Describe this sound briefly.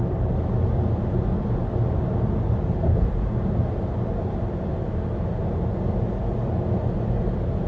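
Volvo EX30 electric car driving, its road and tyre noise a steady low rumble with no engine note.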